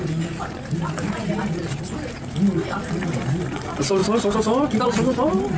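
People talking indistinctly, the voices louder from about three and a half seconds in.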